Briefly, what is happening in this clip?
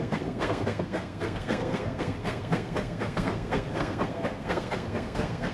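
Passenger coaches of a steam-hauled train rolling along the track: a steady rumble with a fast clatter of wheels over the rails, heard from an open carriage window.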